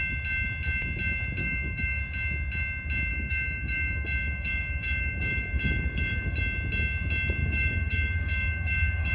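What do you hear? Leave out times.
Railroad crossing bell ringing in a steady, rapid beat while a CSX diesel freight locomotive approaches.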